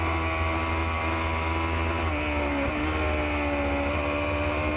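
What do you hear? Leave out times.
BMW S1000RR's inline-four engine at high revs on a track lap. Its pitch climbs and falls with throttle and gear changes.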